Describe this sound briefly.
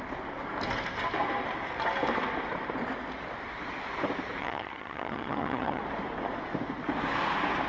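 Ice skates scraping and carving on a rink, with the wash of a large echoing hall.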